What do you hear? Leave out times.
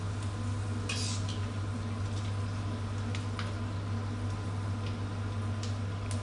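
Dried pla wong fish deep-frying in hot oil in a stainless steel wok: a steady sizzle with scattered sharp clicks as metal tongs touch the fish and the wok. The bubbling is easing, the sign that the moisture has cooked out and the fish is turning crisp. A steady low hum runs underneath.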